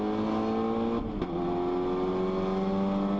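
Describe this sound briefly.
APR Stage 2+ tuned VW Golf R Mk6's turbocharged 2.0-litre four-cylinder, heard from inside the cabin.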